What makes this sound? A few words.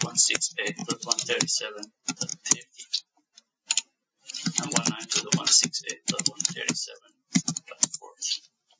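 keyboard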